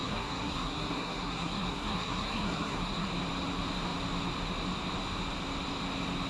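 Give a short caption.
Steady drone of farm machinery: a John Deere S680 combine harvesting corn while its unloading auger pours grain into a grain cart, heard with the tractor towing the cart. It is an even hum with several held tones over a hiss, with no change in pace.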